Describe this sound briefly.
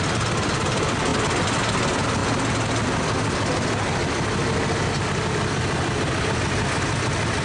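Vintage tractor engines running steadily, with a dense low-pitched rumble that holds without a break.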